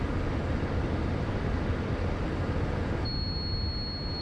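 Steady in-flight cockpit noise of a Cessna Citation Bravo, the rush of airflow and its twin turbofan engines. Near the end a single steady high-pitched tone sounds for just over a second.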